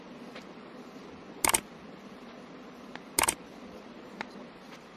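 Knife blade slicing down through a block of kinetic sand: two short, sharp crunches about 1.7 seconds apart as each cut goes through, with faint ticks between them over a steady low hiss.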